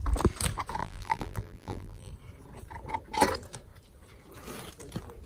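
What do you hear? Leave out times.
A climber's hands and rubber-soled climbing shoes scuffing and tapping on rock as they move between holds on a boulder. The sounds are scattered short scrapes and clicks.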